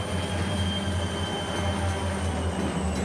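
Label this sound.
train horn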